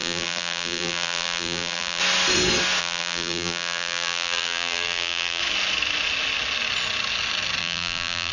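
Angle grinder grinding the edge of a steel lawn mower blade, with a steady whine and rhythmic pulses about every three-quarters of a second. About four seconds in it is switched off, and its whine falls in pitch as the disc spins down.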